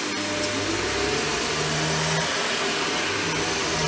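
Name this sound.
vacuum cleaner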